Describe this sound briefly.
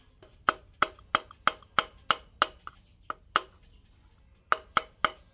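Sharp knocks on a wooden stick tapping a ringed piston through a sheet-metal ring compressor into the cylinder bore of a D8 single-cylinder diesel engine.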